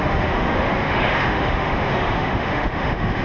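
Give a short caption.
Steady wind noise buffeting the microphone at downhill longboarding speed, with road rumble underneath from rolling on asphalt.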